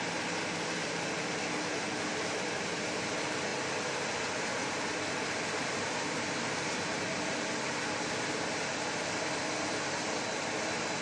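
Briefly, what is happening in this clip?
1000B wire bunching machine line running: a steady, loud mechanical noise from the machinery, unbroken throughout.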